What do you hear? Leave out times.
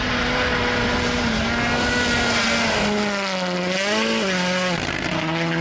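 Toyota GR Yaris Rally1's turbocharged 1.6-litre four-cylinder engine at full throttle on loose gravel, its note held high.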